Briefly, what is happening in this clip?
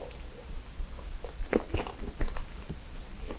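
Eating sounds: biting into and chewing desserts, with many short crisp crunches and clicks throughout and a few louder bites.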